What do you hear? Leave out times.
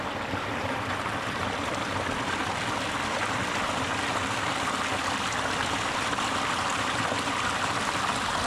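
Stream running.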